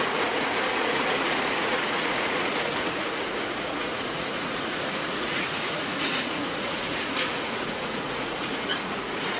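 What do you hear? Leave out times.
LEGO train motors whining and plastic wheels running over plastic track as the trains pass close by, with a few sharp clicks at the track joints.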